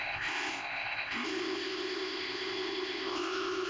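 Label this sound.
RC excavator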